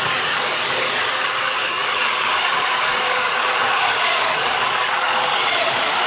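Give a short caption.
A thickness planer runs as walnut boards feed through it. It gives way to the steady hiss and high whine of a Festool Domino joiner cutting mortises in walnut, the whine dipping briefly several times.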